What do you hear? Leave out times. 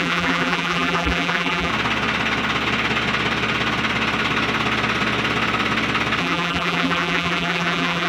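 Swaraj 744 FE tractor's diesel engine idling steadily at low revs, still cold just after being started.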